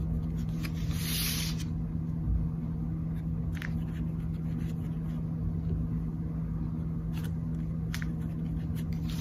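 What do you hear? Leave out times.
Hands handling modelling clay.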